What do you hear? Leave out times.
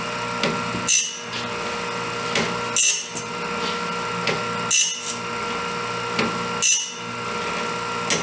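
Homemade cam-driven bandsaw blade sharpener running: a steady motor and grinding-wheel hum.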